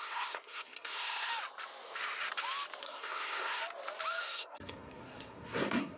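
Ridgid cordless drill driving a household screw through the plastic fog light housing inlet to widen a pilot hole. It runs in several short bursts, its motor whine rising at each start, and stops about five seconds in. A single knock follows near the end.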